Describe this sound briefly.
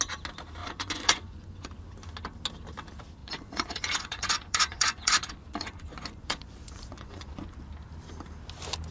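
Light metallic clicks and clinks of a truck air brake chamber and its steel clamp ring being handled and seated by hand.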